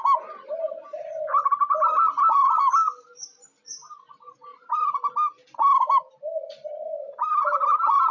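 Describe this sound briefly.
Zebra dove (perkutut) cooing.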